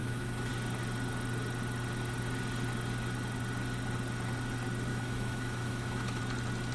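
Milling machine spindle running steadily with an end mill turning: a constant low hum with a thin high whine over it. Faint light ticks come in near the end as the cutter begins to catch the paper feeler held against the part.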